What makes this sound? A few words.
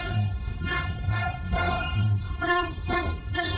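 horn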